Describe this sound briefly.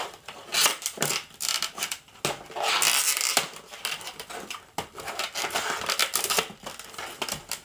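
Stiff plastic clamshell blister packaging being pried, bent and pulled open by hand, with many sharp clicks, crackles and crinkles of the plastic.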